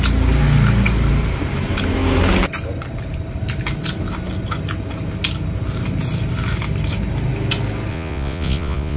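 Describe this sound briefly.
Close-miked biting and chewing of stewed pork trotter, with many short wet mouth clicks, over a faint steady hum.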